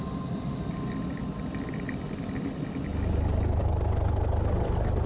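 Coffee pouring from a French press into a vacuum flask, then a boat engine idling with a steady low rumble that comes in about three seconds in.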